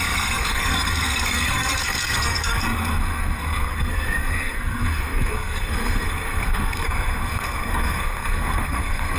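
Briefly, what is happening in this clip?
Wind buffeting the microphone of a helmet camera on a penny-farthing ridden at race speed: a steady, uneven low rushing.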